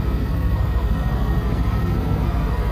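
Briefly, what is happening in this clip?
Helicopter running in flight: a loud, steady drone with a few constant high whining tones over it.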